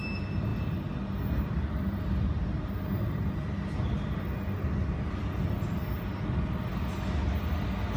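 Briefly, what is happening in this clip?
Steady low machine hum of a jewelry laser welder and its water chiller running.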